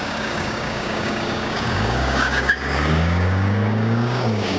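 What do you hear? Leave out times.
Class 60 diesel locomotive's eight-cylinder Mirrlees engine powering up as the loco moves off.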